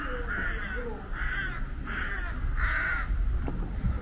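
A crow cawing repeatedly, about five calls spaced half a second to a second apart.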